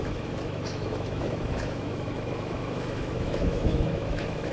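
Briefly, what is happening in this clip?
Motorcycle engine running steadily at low speed, with the tyres rumbling over cobblestones.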